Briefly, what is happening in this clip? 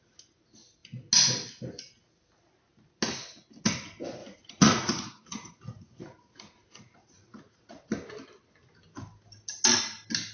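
Irregular clicks, clinks and short scraping rattles of Wiremold surface raceway parts being handled and pressed into place.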